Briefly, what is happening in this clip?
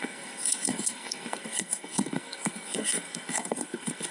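Typing on a computer keyboard.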